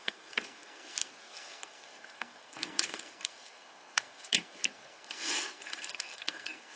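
Small plastic toy parts being handled and pulled apart, making scattered light clicks and rustles, with a slightly longer rustle about five and a half seconds in.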